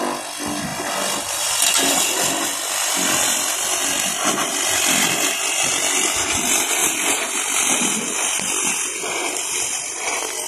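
Homemade lawn mower driven by a converted electric water-pump motor, running steadily as it is pushed over the grass. There is one sharp click about one and a half seconds in, and the sound drops away just before the end.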